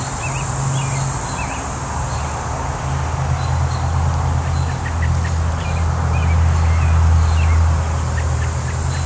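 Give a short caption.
Steady high-pitched drone of a summer insect chorus.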